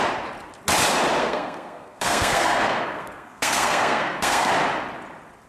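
Five single gunshots at irregular intervals of about a second, each ringing out with a long fading echo.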